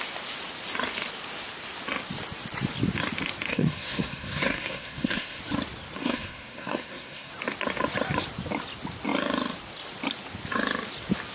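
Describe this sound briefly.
A sow and her suckling piglets grunting and squealing in short, scattered calls, with small clicks and rustles in between.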